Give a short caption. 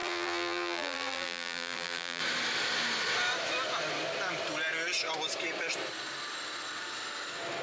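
Tuned Nissan GT-R's twin-turbo V6 with a modified, louder exhaust, doing a full-throttle power run on a roller dynamometer.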